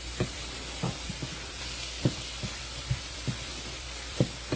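Food frying in hot oil in a pan: a steady sizzle with scattered short, sharp pops at irregular intervals.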